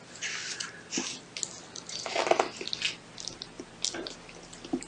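Kittens eating wet cat food from a plate and off a person's fingers: soft, irregular chewing with a scatter of small wet clicks, and one brief louder noise about two seconds in.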